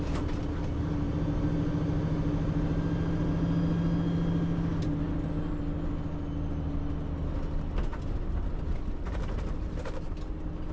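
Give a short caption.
Tanker semi-truck's diesel engine running while driving, heard inside the cab, hauling a full tank of about 50,000 pounds of liquid. The engine note shifts a few times, and there are scattered light clicks and rattles.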